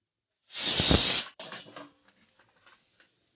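Pressure cooker's weight valve letting off a sudden loud burst of steam hiss, under a second long, about a second in, as the cooker is moved while still under pressure. A few faint knocks follow.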